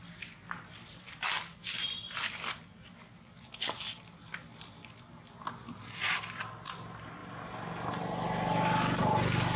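Scattered crunches and rustles of long-tailed macaques on dry leaf litter, with a young macaque biting and chewing a piece of food. Near the end a passing vehicle swells up to a peak and begins to fade.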